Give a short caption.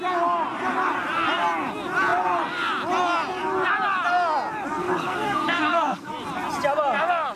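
A large group of army recruits shouting together without a break. After a short pause, a brief whistle blast sounds.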